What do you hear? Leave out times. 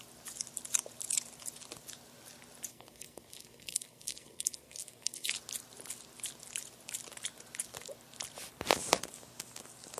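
Boston terrier chewing a raw carrot: irregular crisp crunches and bites throughout.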